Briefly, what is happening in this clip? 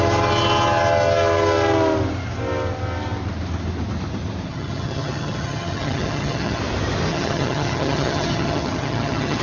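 CSX freight locomotives approaching with a steady low diesel rumble and sounding their air horn in two long blasts.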